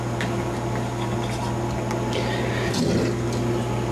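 Light handling sounds as a small stainless-steel plate electrolysis cell is set aside on a towel and another picked up: a faint click soon after the start and a slightly louder knock about three seconds in, over a steady low hum.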